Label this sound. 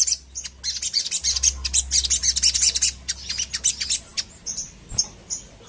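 sunbird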